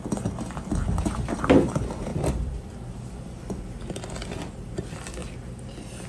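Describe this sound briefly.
Wooden spoon stirring a wet coconut batter in a glass bowl, with light irregular clicks and knocks of the spoon against the glass.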